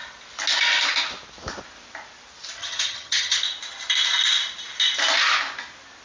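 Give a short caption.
Frozen strawberries dropped into a plastic food-processor bowl, the hard frozen pieces clattering and clinking against the plastic in several separate bursts.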